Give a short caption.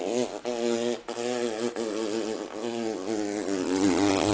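A long buzzing, wavering tone.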